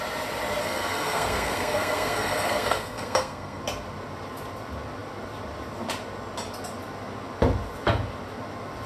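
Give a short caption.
Electric hand mixer running with its beaters in a stainless steel bowl.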